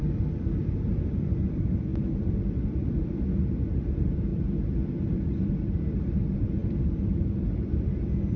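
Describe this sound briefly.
Cabin noise inside a Boeing 737-800 taxiing.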